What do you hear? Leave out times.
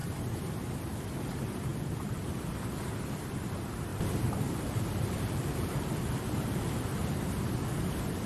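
Whitewater rapids of a mountain river rushing over boulders: a steady, full rush of water.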